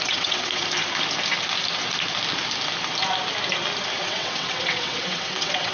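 Chopped garlic and green chillies frying in hot ghee in a kadhai for a tadka: a steady sizzle with many small crackles.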